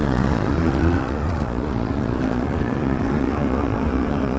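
Steady rumble of wind on the microphone mixed with street traffic noise while riding a bike, with a faint steady engine-like hum in the second half.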